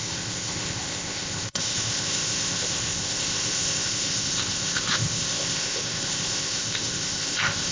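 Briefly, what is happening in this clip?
Steady hiss from a spray nozzle blowing onto the drill bit of a CNC milling machine while it drills.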